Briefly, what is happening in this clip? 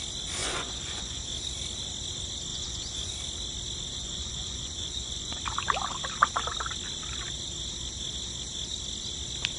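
Steady, high-pitched chorus of crickets and other insects running unbroken.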